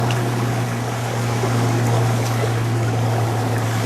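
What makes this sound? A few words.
water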